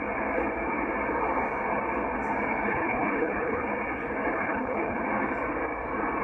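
Yaesu FTdx10 shortwave receiver on upper sideband giving steady band hiss through its narrow sideband filter, with a weak, very narrow radio teletype signal buried in the noise.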